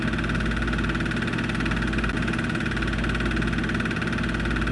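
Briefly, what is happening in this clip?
Steady mechanical hum and whir from a running motor.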